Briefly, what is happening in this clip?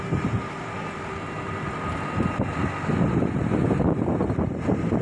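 Engine and road noise from inside a moving vehicle, with wind buffeting the microphone at the open window.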